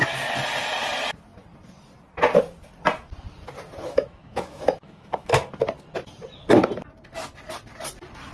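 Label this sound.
broom and dustpan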